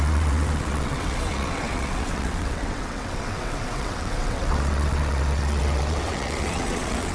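Street ambience with road traffic: a low vehicle rumble that swells at the start and again about five seconds in.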